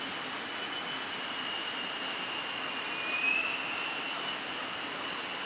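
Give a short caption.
Steady drone of forest insects.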